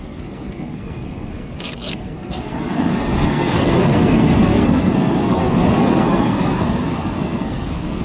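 Ocean surf on a sandy beach: a wave swells up about two and a half seconds in, breaks and washes up the shore, then slowly fades. Two brief knocks come just before it.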